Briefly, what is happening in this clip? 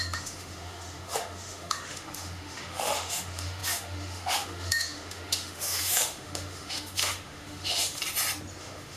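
A plastic spoon scrapes and clinks repeatedly in a glass cup, mixed with crisp crunching as frozen passionfruit and sesame seeds are chewed, over a steady low hum.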